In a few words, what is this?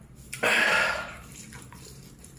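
breathing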